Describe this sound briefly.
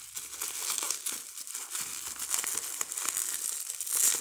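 Plastic shipping wrap and bubble wrap crinkling and crackling as a parcel is handled and torn open by hand, in uneven bouts with a few short pauses.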